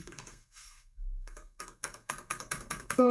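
Typing on a computer keyboard: scattered key clicks at first, then a fast run of clicks in the second half as a timestamp is entered. A brief voice comes in near the end.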